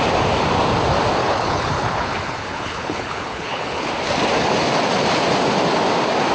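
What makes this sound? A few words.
ocean waves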